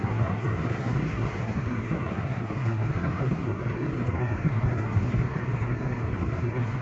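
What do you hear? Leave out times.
Steady engine and road rumble of a car heard from inside the cabin while driving.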